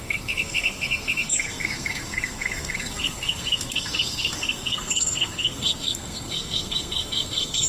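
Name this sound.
songbird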